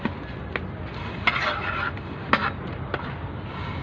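Metal spatula stirring rice in boiling water in a large metal cooking pot, knocking and scraping against the pot's side about six times.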